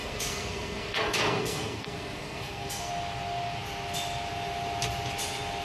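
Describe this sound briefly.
Dip soldering machine running with a steady low hum and rumble.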